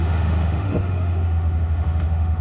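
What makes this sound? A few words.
bulldozer engine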